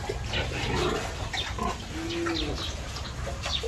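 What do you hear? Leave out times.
Domestic pigs, a sow and her piglets, grunting with short calls scattered throughout, over a low rumble.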